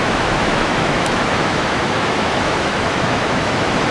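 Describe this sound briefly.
Steady rush of river rapids, an even roar of white water that does not let up.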